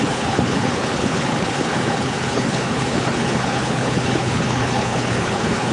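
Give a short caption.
Steady road and engine noise heard inside a moving car's cabin.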